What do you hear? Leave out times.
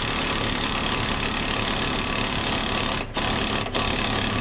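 Large truck engine running steadily.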